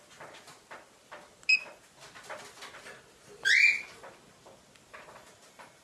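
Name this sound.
lorikeet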